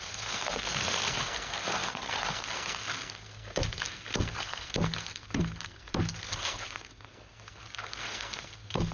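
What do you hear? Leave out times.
Hatchet chopping through the ends of a tied bundle of dry twigs against a wooden stump.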